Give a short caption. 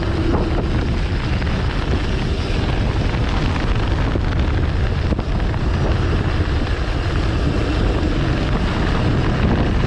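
Steady wind rushing over the microphone of a handlebar-mounted camera on a bicycle being ridden along a paved road, with road noise from the moving bike mixed in.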